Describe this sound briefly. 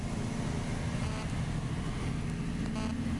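Mitsubishi Fuso truck's diesel engine running steadily under load, heard inside the cab while descending a hill.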